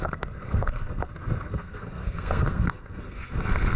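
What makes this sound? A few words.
skis on snow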